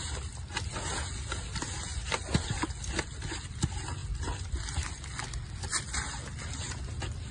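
A hand squishing and scraping a wet spice paste made with yogurt in a metal pot, with many short wet clicks and smacks.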